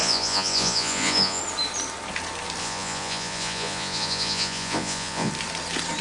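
Steam hissing steadily from the LMS Stanier Class 8F steam locomotive as it stands in steam, with birds chirping in the first second or so.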